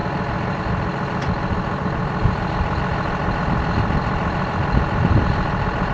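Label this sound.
tractor engine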